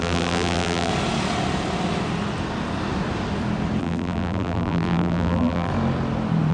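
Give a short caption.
City street traffic: cars driving past.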